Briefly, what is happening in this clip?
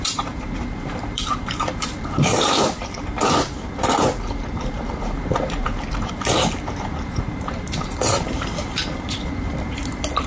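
A person eating close to the microphone.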